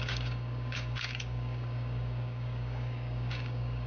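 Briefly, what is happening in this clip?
Light clicks and taps of dry Chex cereal pieces being set onto chocolate-topped cookies on a wire cooling rack, over a steady low hum.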